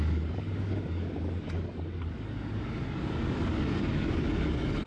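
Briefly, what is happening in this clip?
Car cabin noise while driving: wind gusting through the cabin and over the microphone in a low, uneven, pulsing rumble, over steady tyre and road noise.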